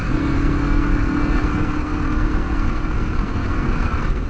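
1973 Honda CB450's parallel-twin engine running steadily while riding along the road, under heavy wind rumble on the microphone.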